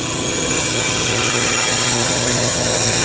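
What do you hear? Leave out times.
Align T-Rex 450 Pro flybarless electric RC helicopter in flight.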